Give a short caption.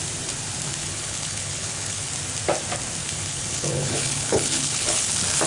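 Chopped onions, green chillies and coriander sizzling steadily in a frying pan.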